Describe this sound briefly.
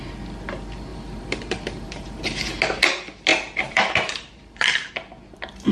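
Plastic tub of fromage blanc being opened and handled: a run of crinkles, crackles and clicks from the lid and seal.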